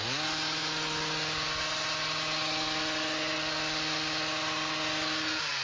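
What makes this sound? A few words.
hedge trimmer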